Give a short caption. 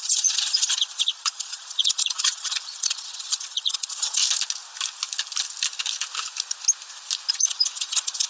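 Irregular light tapping and clicking of great tits pecking at a hanging seed ball.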